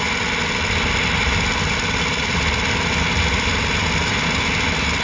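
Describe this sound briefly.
KTM 300 EXC two-stroke single-cylinder engine pulling away and accelerating through the gears.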